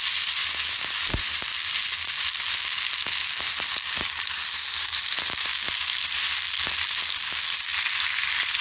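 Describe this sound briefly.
Bacon and sliced ham sizzling in a hot cast-iron skillet, a steady frying hiss that starts almost at once.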